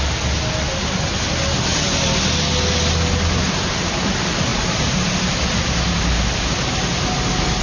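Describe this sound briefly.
Heavy rain pouring steadily.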